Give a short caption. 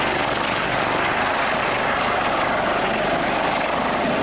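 Air ambulance helicopter, a twin-turbine Eurocopter AS365 Dauphin with a shrouded Fenestron tail rotor, running with its rotors turning, a steady high turbine whine over the rotor noise.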